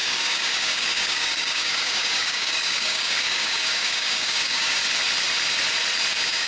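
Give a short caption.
Band sawmill running steadily, its engine and blade turning with an even, unchanging hum.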